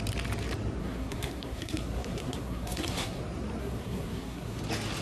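Plastic mesh produce bags of lemons crinkling and rustling as they are handled, a run of crackly clicks over a low steady background hum.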